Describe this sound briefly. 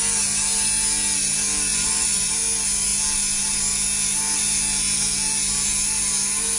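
Dremel rotary tool with an abrasive cut-off disc cutting through a screw on a stepper motor's end bell: a steady high motor whine with grinding hiss.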